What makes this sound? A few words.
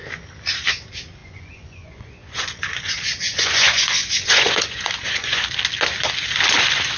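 rustling vegetation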